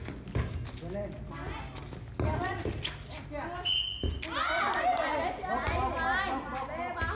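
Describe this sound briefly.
Rally in a women's air volleyball game.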